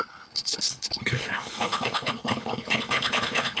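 Round scratcher token scraping the latex coating off a lottery scratch-off ticket in quick, repeated strokes, starting about a second in after a single click.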